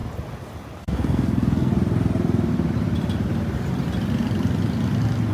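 Street traffic with an engine running close by, a steady low hum under road noise. It jumps abruptly louder about half a second in.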